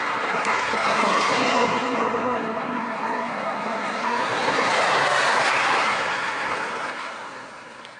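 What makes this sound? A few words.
car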